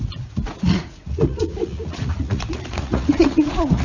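Dogs moving and scuffling about on straw bedding, with rustling and clicks of movement and low, wavering vocal sounds from about one and a half seconds in.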